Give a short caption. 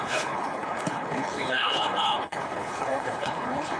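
Shouting voices of players and onlookers at an outdoor soccer match, their words not clear, over a steady background of crowd and outdoor noise.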